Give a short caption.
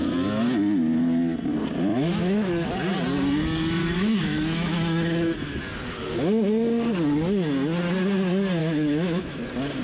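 Two-stroke 85cc minicross motocross bike engine, heard from onboard, revving up and dropping back over and over as it accelerates, shifts and backs off around the dirt track.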